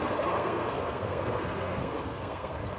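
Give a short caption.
Sea waves washing onto a beach.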